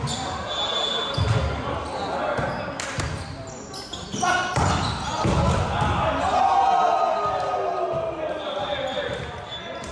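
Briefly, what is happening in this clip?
Ball being struck and bouncing repeatedly in an echoing indoor gym during play, with players' voices calling out throughout.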